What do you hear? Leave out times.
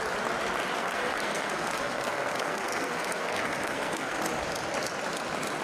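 Audience applauding.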